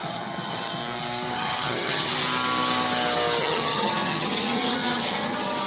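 DLE 60cc twin-cylinder petrol engine of a large RC Extra 330 aerobatic plane, swinging a 23x8 propeller, heard in flight overhead. It grows louder to a peak about two and a half seconds in, then fades as its pitch slides down.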